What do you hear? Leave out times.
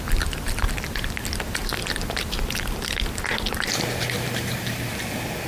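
Russian Blue cat eating small pieces of baked potato close to the microphone: irregular small chewing clicks and crunches.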